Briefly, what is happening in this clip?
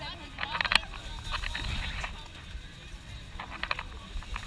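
Wind rushing over the microphone on a moving fairground thrill ride, a steady low rumble.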